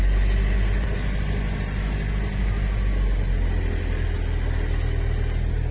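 Car engine and road rumble heard from inside the cabin while driving slowly, a steady low drone.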